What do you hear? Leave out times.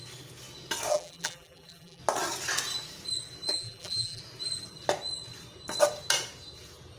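Steel spoon scraping and knocking against a metal kadai as prawns in a thick onion masala are stirred, in irregular strokes with a few louder knocks.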